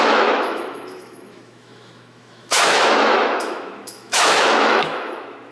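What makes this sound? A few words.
pistol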